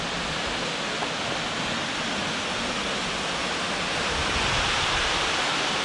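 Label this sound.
waterfall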